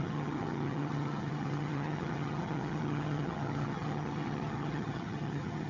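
Steady low engine rumble under an even hiss, like motor traffic running without a break.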